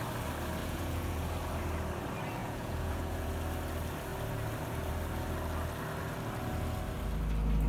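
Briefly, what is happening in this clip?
An RNLI inshore lifeboat's outboard engine running steadily as the boat motors along the river.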